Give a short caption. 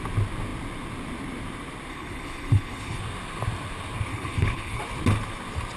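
Footsteps and scattered knocks as a plastic whitewater kayak and its paddle are carried over rock, over a steady hiss.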